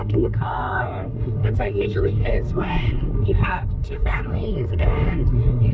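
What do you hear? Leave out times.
A woman talking inside a car, over the car cabin's steady low rumble of engine and road noise.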